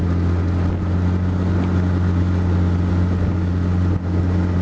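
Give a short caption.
Motorboat's engine running steadily under way, a constant low drone heard from on board with a hiss of water and wind above it.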